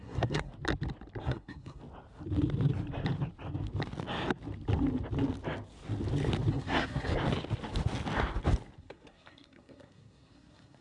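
A dog grabbing and carrying the camera in its mouth: irregular close knocks, scrapes and snuffling right against the microphone. It goes quiet about eight and a half seconds in, once the camera is dropped in the grass.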